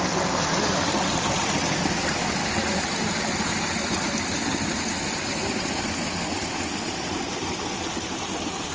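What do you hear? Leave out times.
Small stream splashing and rushing over rocks in a little cascade: a steady rush of water that grows slightly quieter as it goes on.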